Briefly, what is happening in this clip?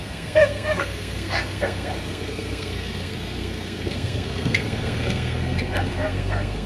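Dogs barking and yelping repeatedly over a low, steady engine hum.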